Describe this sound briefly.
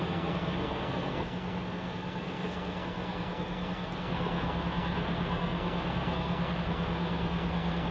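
Truck engine running steadily at idle while the hydraulic crane on its bed is worked. The engine note shifts a few times.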